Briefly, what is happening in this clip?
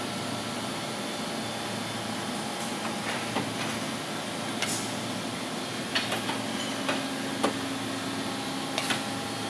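Steady mechanical hum of a powered-up Amada Vipros 357 Queen turret punch press standing idle, with a few scattered clicks.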